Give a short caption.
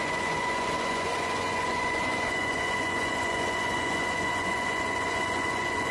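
Navy Sikorsky H-60 Seahawk helicopter hovering low, with steady rotor and turbine noise.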